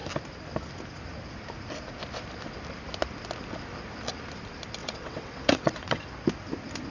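Large knife cutting into a raw head of cabbage, with crisp crunches and snaps of the leaves as the core is cut out, several sharper cracks coming about five to six seconds in. Insects drone steadily and high in the background.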